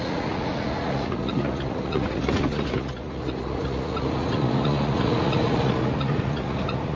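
Semi truck's diesel engine running as the tractor gets under way, heard from inside the cab, its pitch rising for a few seconds in the middle.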